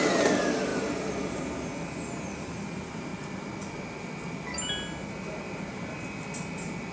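Handheld vacuum cleaner switched off and spinning down, its motor whine falling in pitch and fading over the first two seconds or so, leaving a low steady hum. A few short high beeps come about five seconds in, and a light click shortly after.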